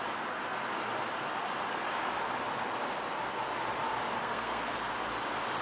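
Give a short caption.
Steady hum of distant road traffic, with a few short, high bird chirps now and then.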